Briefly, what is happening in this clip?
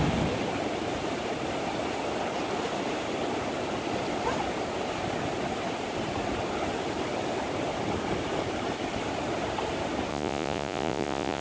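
Whitewater river rapids rushing steadily, a dense, loud wash of churning water.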